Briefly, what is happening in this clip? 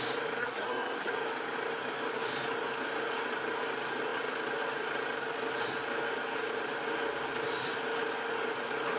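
Lotus metal lathe running steadily with a constant hum, a long metal tube turning in its chuck.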